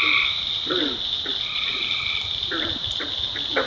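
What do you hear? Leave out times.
Night chorus of frogs and toads calling in a swamp: a steady high trilling drone.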